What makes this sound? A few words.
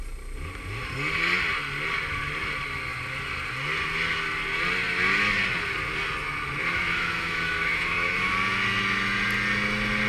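snowmobile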